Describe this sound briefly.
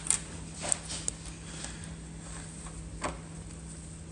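A handful of light taps and clicks from a small LED-strip circuit board being handled and set down on a concrete floor, over a faint steady low hum.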